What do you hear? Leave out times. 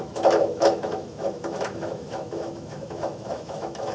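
Brass drain valve at the base of a gas water heater being twisted by hand.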